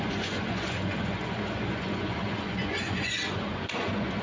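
Aloo paratha frying on an oiled iron tawa over the stove: a steady hiss and hum. A little past two and a half seconds in, a steel spatula scrapes under it, then clinks once against the tawa as the paratha is turned.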